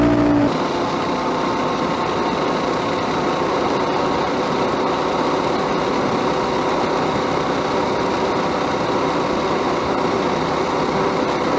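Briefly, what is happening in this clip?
Stock 224 cc single-cylinder go-kart engine at wide-open throttle.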